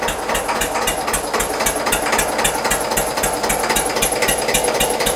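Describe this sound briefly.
Hanomag R16 tractor's diesel engine catching on its first start after long standing.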